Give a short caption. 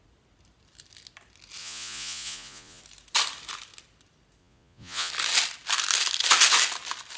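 Small beads pouring out of plastic tubes into a glass dish heaped with beads, a rattling, hissing cascade in about six separate pours with short pauses between them.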